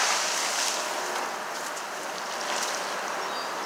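Steady rushing noise of wind on the microphone and flowing creek water, a little stronger in the first second.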